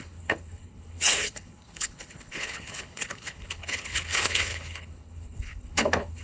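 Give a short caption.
Painter's tape being pulled off the roll and torn, with masking paper rustling, in a string of short rips and crinkles.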